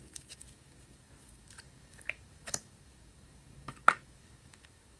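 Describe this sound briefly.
Glossy slime squeezed out of a plastic bottle-shaped container and handled with bare hands: scattered short sticky crackles and clicks.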